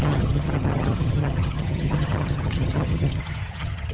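Wind buffeting an action camera's microphone with a heavy, steady rumble, over the rush and splash of water as the camera moves through a muddy river.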